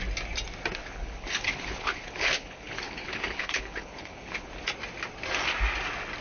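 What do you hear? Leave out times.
Plate armour clinking and rattling as a person in a steel helmet and gauntlets shifts and settles into a seat: scattered light metallic clicks and jingles.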